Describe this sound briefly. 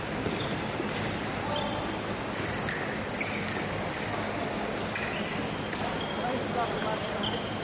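Background chatter in a large gym hall, with short high squeaks and light taps from fencers' shoes working on the wooden floor during their footwork.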